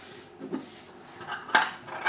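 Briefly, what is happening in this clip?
Hands handling metal euro lock cylinders and keys on a wooden table.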